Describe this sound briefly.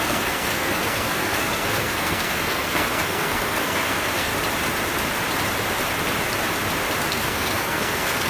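Steady, even rain hiss without let-up.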